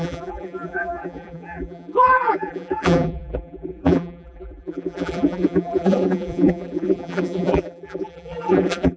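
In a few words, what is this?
machine gun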